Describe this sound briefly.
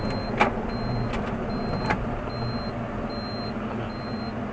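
John Deere 7530 Premium tractor's six-cylinder diesel running steadily at road speed, heard from inside the cab.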